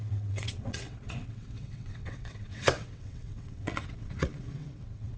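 A deck of oracle cards shuffled by hand: soft, irregular clicks and slides of card on card, the sharpest snap about three seconds in, then a card drawn from the deck.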